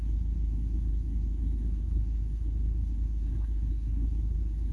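Car engine idling, heard from inside the cabin as a loud, steady low hum. Three faint short rising chirps sound over it, spread through the stretch.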